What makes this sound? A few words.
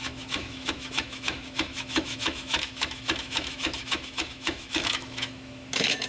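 spatula scraping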